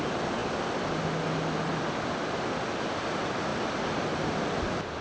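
Steady rush of ocean surf breaking on a sandy beach, a little quieter near the end.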